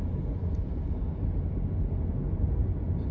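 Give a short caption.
Steady low rumble of road and engine noise heard from inside a moving car's cabin.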